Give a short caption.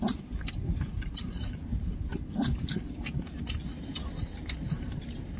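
Close-up chewing of jjajangmyeon noodles and tangsuyuk (sweet-and-sour fried pork), with many small clicks over a low steady rumble.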